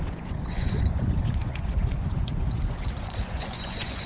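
Wind rumbling on the microphone while a hooked fish is fought on a bent rod, with a fishing reel giving a short high-pitched whirr twice: about a second in and again near the end.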